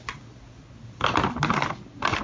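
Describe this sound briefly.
Plastic snack packet crinkling as it is handled: a few faint crackles.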